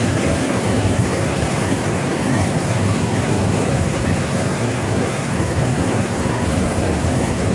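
Swollen torrent in flood, muddy water rushing and churning through a concrete channel in a steady, unbroken wash of noise. The channel is near to overflowing because its bed has not been cleared.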